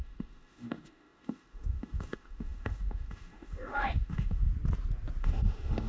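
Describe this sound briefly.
Footsteps on stone stairs, a run of short steps over a low rumble.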